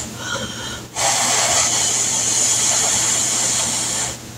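A person breathing out around a hot mouthful of chicken and dumplings as she chews, one long, faint, airy breath starting about a second in.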